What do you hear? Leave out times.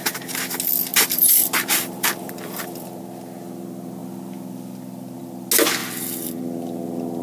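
BB gun shots.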